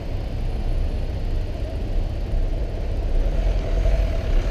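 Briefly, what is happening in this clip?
Wind rumbling over a bike-mounted camera's microphone while riding in urban traffic.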